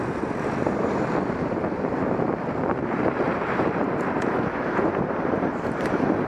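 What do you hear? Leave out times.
Steady rush of wind over a helmet-mounted camera's microphone while cycling, mixed with the noise of road traffic.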